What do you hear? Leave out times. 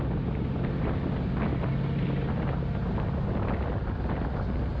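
Ford Outlaw figure-8 race car heard from inside the cockpit: the engine runs loud and without a break, its pitch rising and falling with throttle, under heavy wind and road noise on the onboard microphone.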